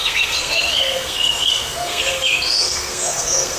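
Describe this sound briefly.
Chorus of songbirds chirping and trilling.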